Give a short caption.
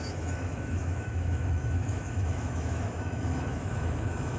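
Train rolling by: a steady low rumble of wheels on the rails, with a thin steady high-pitched tone over it.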